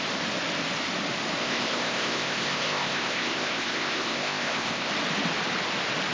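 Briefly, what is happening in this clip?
Rushing water of a rocky mountain stream: a steady, loud hiss of rapids.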